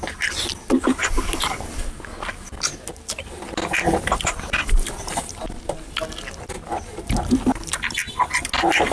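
A person chewing and eating rice and chicken curry by hand, close to the microphone: quiet, irregular mouth smacks and clicks.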